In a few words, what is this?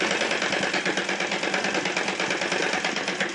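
sewing machine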